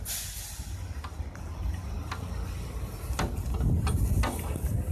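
Wind buffeting a handheld phone microphone while walking outdoors: an uneven low rumble that grows louder about three seconds in, with scattered clicks and taps from handling or footsteps.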